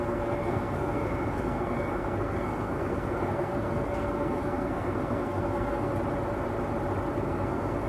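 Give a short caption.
Kyoto City Bus running, heard from inside the passenger cabin: a steady engine drone with a constant hum that holds one pitch throughout.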